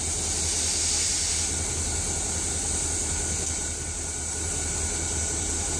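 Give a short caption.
Freight train in motion.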